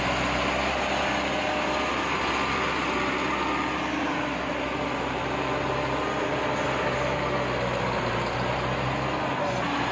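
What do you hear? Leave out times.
TAFE tractor's diesel engine running steadily under load as it pulls a rotary tiller through a flooded paddy field.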